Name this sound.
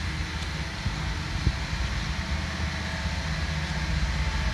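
diesel engine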